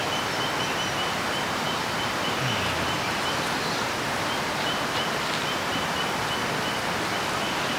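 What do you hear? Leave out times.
Outdoor forest ambience: a steady background hiss with birds calling.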